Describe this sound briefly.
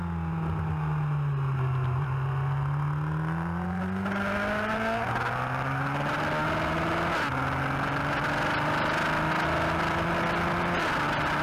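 Yamaha FZR1000's inline-four engine at racing speed, heard from on the bike: the engine note falls as the bike slows.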